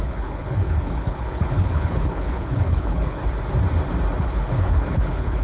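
Heavy thunderstorm rain pelting a car's roof and windshield in gusty wind, heard from inside the car, a steady wash of noise with irregular low thumps every second or so.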